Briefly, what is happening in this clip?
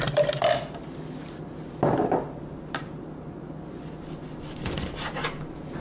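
Kitchen utensils and containers being handled at a jar on the counter: a spoon and bottle clicking and knocking against the jar and countertop.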